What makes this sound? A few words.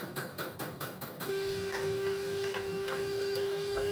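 electric motor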